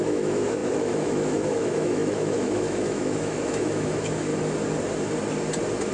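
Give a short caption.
Steady drone of a Dash 8-200's Pratt & Whitney Canada PW123 turboprop engines and propellers at low taxi power, heard from inside the cockpit as the aircraft is marshalled to a stop.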